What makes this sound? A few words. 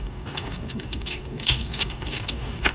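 coins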